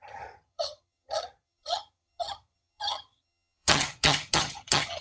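Someone laughing in short breathy bursts, about two a second, then a quick run of much louder, harsher bursts near the end.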